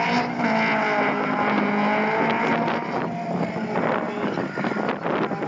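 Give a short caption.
Subaru Impreza and Honda Civic race car engines being driven hard, their notes climbing and falling over and over through the run, with tyres squealing at times.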